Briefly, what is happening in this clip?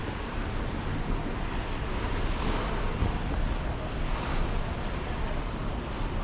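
Steady rush of water pouring down a concrete dam spillway into the channel below, with wind rumbling on the microphone.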